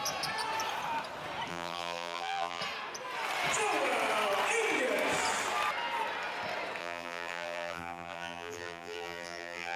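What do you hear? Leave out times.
Basketball game sound in a gym: a ball bouncing on the hardwood court.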